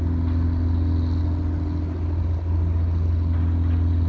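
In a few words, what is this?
boat engine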